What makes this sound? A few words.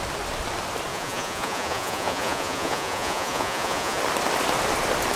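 rain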